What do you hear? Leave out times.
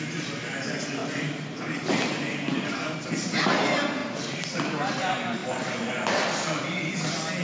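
Indistinct voices of people talking across a large echoing indoor hall, with a few sharp knocks and thuds from balls and equipment.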